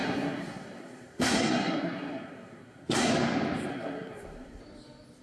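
Slow, heavy hammer blows, as in nailing to the cross, each one ringing out long in the hall. The strikes come about a second and a half apart: one just as the sound begins, then two more.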